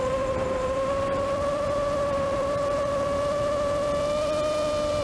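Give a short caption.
Electric motor and propeller of a 4S Minion FPV plane droning at a steady pitch, heard through the onboard camera.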